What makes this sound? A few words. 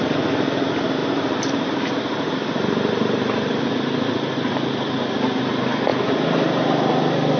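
engine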